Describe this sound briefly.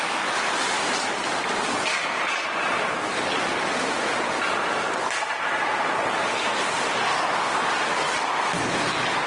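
Many hockey skate blades scraping and carving on rink ice as a group of players skates, with sharp clacks of sticks and puck scattered through it.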